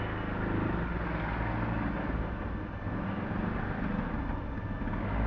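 A steady low motor hum that swells into a stronger low rumble near the end.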